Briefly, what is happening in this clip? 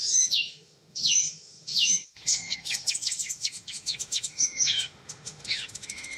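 Bird-lure recording of prinia (ciblek) and sunbird (kolibri) calls.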